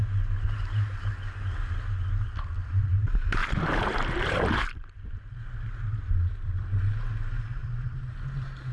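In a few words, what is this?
water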